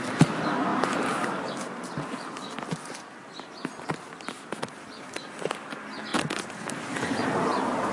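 Handling noise on a camera's built-in microphones as a piece of kitchen sponge is pressed and rubbed over the mic holes. A scratchy rustle swells about half a second in, fades, and swells again near the end, with scattered sharp clicks of fingers on the camera body.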